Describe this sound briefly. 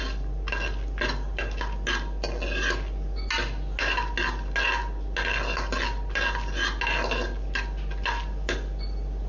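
A steel spoon stirring in an aluminium pressure cooker, clinking and tapping against the pot with a ringing metallic sound, as the tempering spices are stirred in hot ghee and oil.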